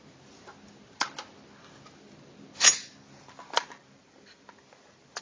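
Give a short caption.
Sharp metallic clicks and clacks of an AR-10 pistol's action and magazine being worked by hand to clear a feed jam, about eight of them spread unevenly.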